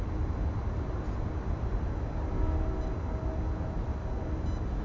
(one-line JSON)
{"title": "Rue Sleidan, Strasbourg, Frankreich - evening, before new years eve", "date": "2019-12-30 19:30:00", "description": "sound recording from the balcony on the second floor. evening, before new year's eve, a few bangs, some traffic, car doors, pedestrians, bells. zoom h6", "latitude": "48.59", "longitude": "7.77", "altitude": "146", "timezone": "Europe/Paris"}